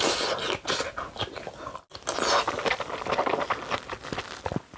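Close-miked eating sounds: a big mouthful of kimchi being bitten and chewed, with many small wet crunches and clicks. There is a brief dropout about two seconds in.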